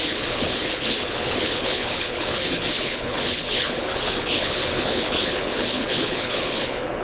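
320-grit wet/dry sandpaper on a rubber sanding block rubbed back and forth by hand over the painted canvas hull of a canoe, wet sanding the cured first coat of primer. A steady scratchy rubbing, about three strokes a second, stopping about six and a half seconds in.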